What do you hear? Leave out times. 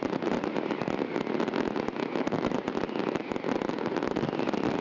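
Aerial fireworks display: a dense barrage of shells bursting in rapid bangs and crackling.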